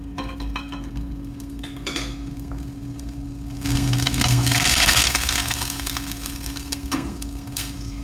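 Food frying in a non-stick frying pan on a gas stove. There are a few light utensil clicks, then a loud burst of sizzling about three and a half seconds in that fades over the next few seconds. A steady low hum runs underneath.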